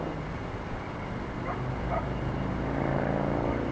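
Steady rushing wind noise on the onboard camera's microphone as it descends under its parachute. A faint pitched sound slowly falls and rises in the background.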